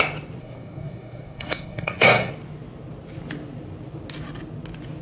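Metal spoons clinking against a small cut-glass bowl a few times, the sharpest strike about two seconds in with a short ring after it.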